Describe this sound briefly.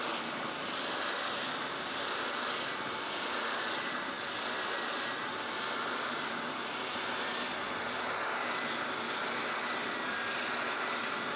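Oscillating spindle sander running steadily while the curved edge of a birch plywood cam lever is sanded against its drum.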